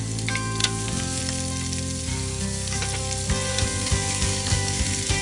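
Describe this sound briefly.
Chopped garlic and spring onion sizzling in hot oil in a nonstick frying pan, stirred with a wooden spatula, with small clicks and scrapes of the spatula against the pan throughout.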